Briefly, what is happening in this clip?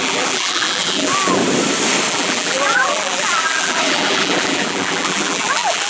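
Water jets from fire hose nozzles splashing down onto the harbour surface, a steady hiss of falling spray.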